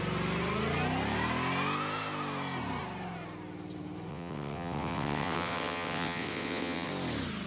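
Car engine revved hard several times in a row, its pitch climbing and dropping with each rev, easing off near the end.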